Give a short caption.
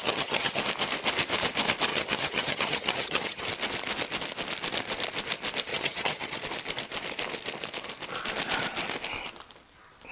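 A bag of ice being shaken hard by hand to freeze ice cream: a fast, continuous rattle of ice, muffled by a flannel shirt wrapped around the bag.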